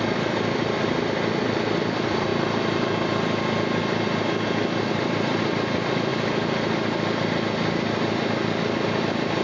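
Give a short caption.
Steady drone of an aircraft's engine heard from on board, with a few high whining tones held constant over it.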